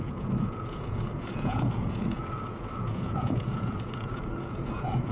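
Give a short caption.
Steady tyre and road noise inside an electric Tesla Model S cruising at highway speed on a wet road.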